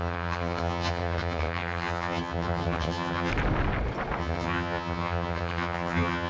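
Wind buffeting the microphone over the rumble of a mountain bike riding fast down a bumpy dirt track, with frequent small knocks and rattles as the bike and camera jolt over ruts.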